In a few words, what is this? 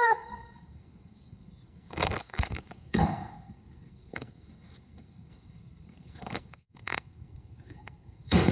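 rubber chicken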